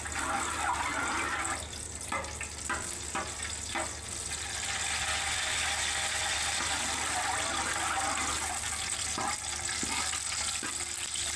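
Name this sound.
frying spices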